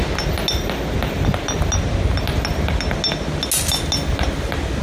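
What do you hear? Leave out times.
Stone paving setts clinking and knocking as they are handled and tapped into place with hand hammers: many sharp, irregular clicks, some with a brief high ring, over a steady low rumble.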